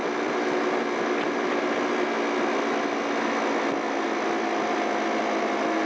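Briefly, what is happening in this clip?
Yamaha TW125's air-cooled single-cylinder four-stroke engine running steadily under way, over a constant rush of wind and road noise.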